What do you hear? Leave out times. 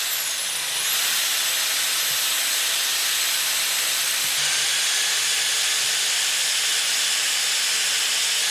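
Electric power tool motor running with a steady loud hiss and a high whine; the whine sags and picks up again a few times, with brief dips in level.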